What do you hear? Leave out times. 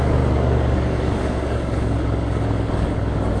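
Motorcycle engine running as the bike rides through traffic past a bus.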